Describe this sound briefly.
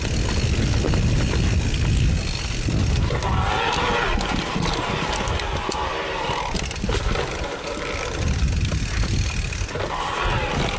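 Mountain bike riding down a rough, rocky singletrack: tyres rolling and crunching over stones and the bike rattling, with many sharp knocks.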